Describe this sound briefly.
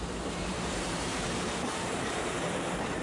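An Amtrak Pacific Surfliner train arriving with its cab car leading.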